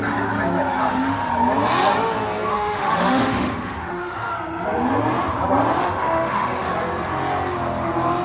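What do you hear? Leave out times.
BMW drift car sliding through a long drift, its engine revving up and down over and over while the rear tyres spin and screech, with the screech surging several times.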